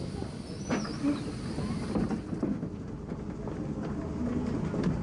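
Tram running slowly along street rails, heard from inside the car: a steady low rumble with scattered clicks and knocks from the wheels and running gear, and a brief high squeak about half a second in.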